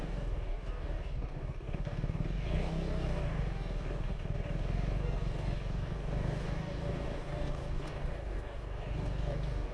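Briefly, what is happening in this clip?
KTM 390 Adventure's single-cylinder engine running at low road speed.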